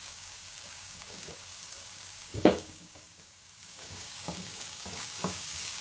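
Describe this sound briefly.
Chopped red onions sizzling in olive oil in a non-stick frying pan, with a wooden spoon stirring and knocking against the pan at intervals.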